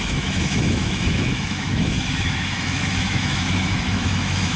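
Engine of a tracked rice carrier running steadily as it crawls through a muddy, waterlogged rice field, a continuous low drone.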